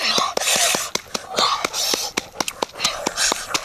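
A person chewing and smacking loudly with the mouth close to the microphone: a rapid, uneven run of wet clicks with noisy breaths between.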